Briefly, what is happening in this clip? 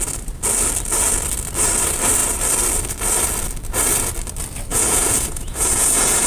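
A chain of matchsticks burning, the match heads catching one after another with a crackling fizz that comes in uneven spurts with brief drop-outs.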